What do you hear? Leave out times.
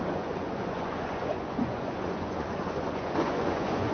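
Lake waves washing in steadily, with a few sharper splashes now and then.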